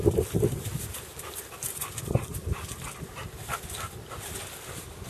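Drug-detection dog working a search, panting, with a couple of louder short sounds about half a second in.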